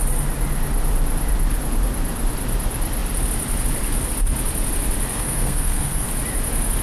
Wroclaw, crickets - crickets and motorway
crickets and motorway